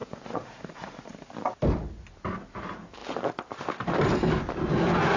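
Footsteps crunching in snow. After a cut, a long scraping slide as a plywood sheet is pushed into a pickup's bed; the panel is cut a bit too wide for the space, so it drags and catches.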